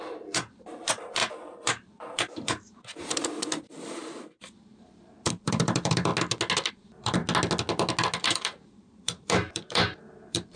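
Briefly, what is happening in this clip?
Small metal magnetic balls clicking and clattering as they are snapped together and pressed into place, mostly single sharp clicks.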